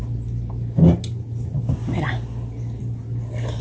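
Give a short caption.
Close mouth sounds of a person eating chilaquiles (sauced tortilla chips) by hand: chewing with small scattered clicks.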